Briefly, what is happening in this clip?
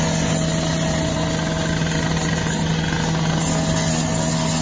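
Two-stroke petrol cut-off saw revving up to cut through a steel garage roller door.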